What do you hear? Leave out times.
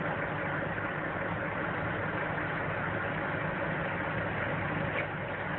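Semi-truck diesel engine running steadily at low speed.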